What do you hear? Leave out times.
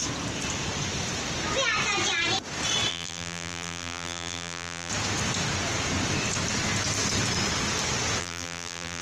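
Steady rain falling on a rooftop: an even hiss of rain.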